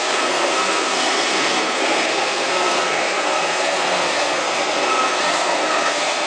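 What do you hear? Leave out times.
An electric fan motor, of the vacuum-cleaner or blower kind, running steadily: a continuous rush of air with a constant high whine.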